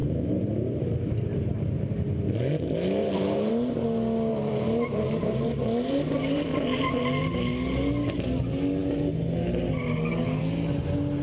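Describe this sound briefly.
Nissan S14's RB20 straight-six engine running and being revved up and down, with quick climbs and drops in revs.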